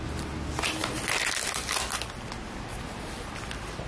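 Trading cards being handled: a run of soft rustles and light flicks of card stock, about one to two seconds in.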